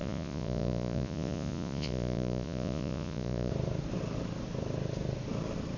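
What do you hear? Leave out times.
An eight-month-old Siberian cat (Neva Masquerade) purring loudly while having its head stroked.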